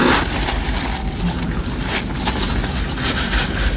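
Takeout food packaging being handled: a short, loud rustle near the start, then softer rustling and small clicks.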